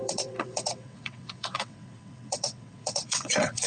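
Typing on a computer keyboard: scattered single key clicks, coming faster near the end. A ringing multi-note tone fades out during the first second.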